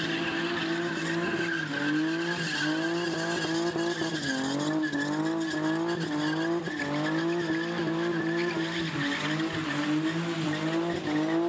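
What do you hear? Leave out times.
A car doing burnout donuts: its engine held at high revs, wavering up and down, while the rear tyres squeal without a break as they spin on the tarmac.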